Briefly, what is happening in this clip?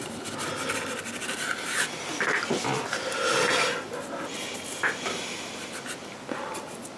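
Paintbrush bristles scrubbing and dabbing paint on a gessoed board and working paint on a paper palette, in faint scratchy strokes.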